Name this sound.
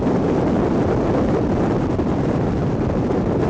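wind noise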